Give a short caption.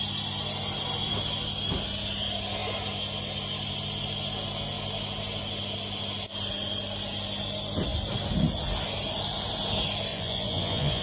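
Hospital wall gas flowmeter set to 7 litres a minute, driving a disposable jet nebulizer: a steady, loud hiss of gas rushing through the nebulizer cup and mouthpiece as it mists the medicine.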